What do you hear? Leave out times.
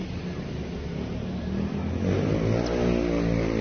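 A caged white-eye sings in four short bursts of quick, high twittering.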